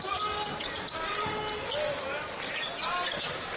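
Arena sound during live college basketball play: a ball being dribbled on the hardwood court, a few short knocks, over faint crowd noise and voices.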